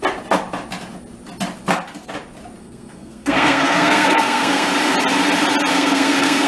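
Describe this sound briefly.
Countertop food processor puréeing ripe bananas: a few clicks and knocks as the lid is fitted and locked.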